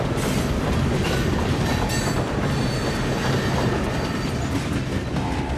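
Heavy iron ore freight train rolling slowly over newly welded track, steel wheels clacking on the rail under the loaded wagons, with a low steady hum from the diesel locomotives.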